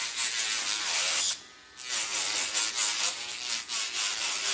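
Electric nail drill grinding gel polish off a fingernail, its motor whine wavering in pitch as the bit presses on the nail. It stops briefly about a second in, resumes, and cuts off abruptly near the end.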